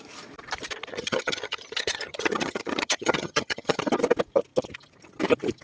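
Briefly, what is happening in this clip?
Long-handled socket wrench working a bolt on a steel truck chassis: a dense, irregular run of metallic clicks and scrapes.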